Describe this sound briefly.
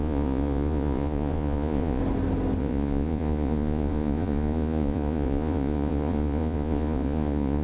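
ATV engine running steadily at trail-cruising speed.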